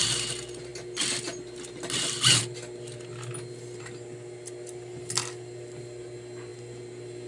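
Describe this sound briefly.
Juki industrial lockstitch sewing machine, its motor humming steadily, stitching in a few short bursts to bartack the corners of a pocket.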